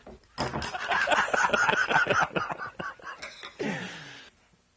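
A man laughing in a run of quick bursts, followed near the end by a short voice sound that falls in pitch.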